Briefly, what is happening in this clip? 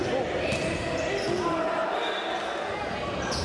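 Futsal being played in an echoing sports hall: a ball kicked and bouncing off the hard court floor in repeated sharp knocks, with players' shouts throughout.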